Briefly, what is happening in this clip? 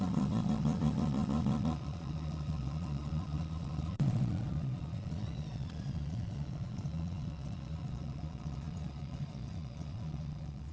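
Car engines running as cars roll in to a car meet.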